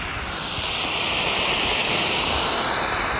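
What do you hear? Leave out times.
Black smoke firework can burning with a steady hiss as the smoke pours out.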